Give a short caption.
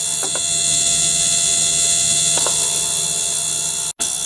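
Ultrasonic cleaner running with a small liquid-circulation pump.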